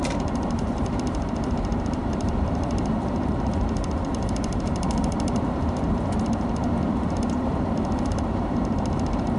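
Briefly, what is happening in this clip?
Steady low rumble of a car driving at speed, tyre and engine noise heard from inside the cabin.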